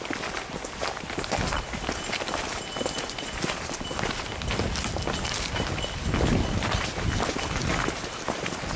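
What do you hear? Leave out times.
Footsteps of people walking over dry forest ground and grass, an irregular run of crunching steps.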